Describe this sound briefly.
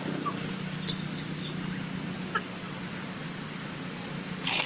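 A few short, faint animal calls over a steady faint hum.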